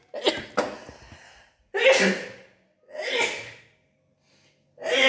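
A woman sneezing repeatedly, about five sneezes in a row, each a short loud burst with a brief pause before the next.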